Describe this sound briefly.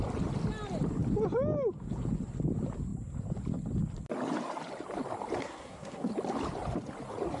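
Water rushing and splashing around a floating cooler towed behind a kayak as it ploughs through the river bow-down, with wind buffeting the microphone.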